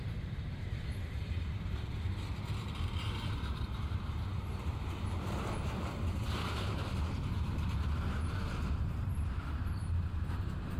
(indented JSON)
{
  "title": "cologne, south suedbrücke, trainan - cologne, sued, suedbrücke, zug fährt auf und hält an",
  "date": "2008-05-21 16:18:00",
  "description": "project: social ambiences/ listen to the people - in & outdoor nearfield recordings",
  "latitude": "50.92",
  "longitude": "6.97",
  "altitude": "43",
  "timezone": "Europe/Berlin"
}